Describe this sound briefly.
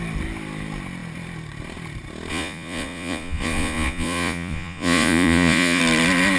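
2005 Honda CRF250 dirt bike's single-cylinder four-stroke engine under way, its pitch rising and falling again and again as the throttle is worked.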